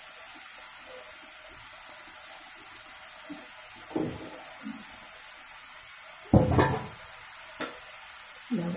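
Strips of nimki dough deep-frying in hot oil in a steel pan: a steady sizzle and bubbling, with one louder thump about six seconds in.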